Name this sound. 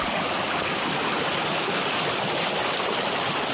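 stream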